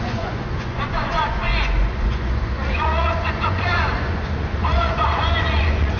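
People talking in short phrases, not clearly enough to make out, over a steady low rumble of traffic or an idling engine.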